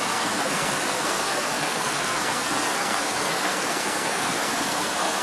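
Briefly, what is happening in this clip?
Water stream running over rocks: a steady, unbroken rush of flowing water.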